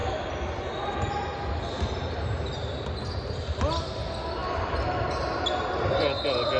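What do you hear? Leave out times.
A basketball dribbled and bouncing on a hardwood gym floor during play, with brief high squeaks from shoes on the court, all echoing in a large hall.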